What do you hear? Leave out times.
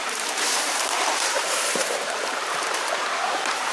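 Steady rushing of flowing stream water.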